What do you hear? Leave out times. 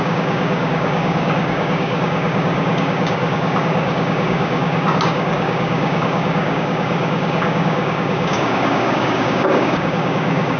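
A steady machine hum with a few sharp metallic clicks over it.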